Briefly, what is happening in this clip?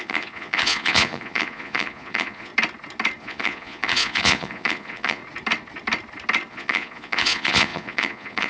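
Bamford 4 hp single-cylinder hit-and-miss petrol engine running unloaded under its governor.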